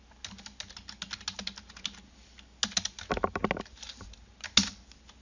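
Computer keyboard typing: a run of separate keystrokes, then a quick, heavier flurry of keys about three seconds in, and one louder single keystroke near the end.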